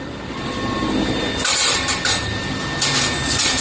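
Steady low background rumble with a few short clicks and scrapes, starting about one and a half seconds in.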